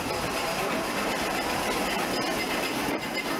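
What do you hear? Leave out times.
LMS Stanier 8F 2-8-0 steam locomotive No. 48624 running into a station at the head of its train, wheels clicking over the rail joints, getting louder as it draws near.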